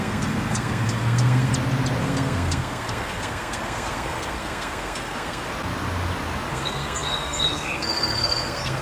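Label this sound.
birds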